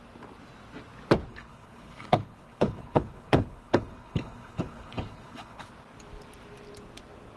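A 2019 Ford Transit's plastic door trim panel is being pressed and knocked onto the door, its push-in clips snapping home. It makes a run of about ten sharp knocks between a half and five seconds in, the first the loudest.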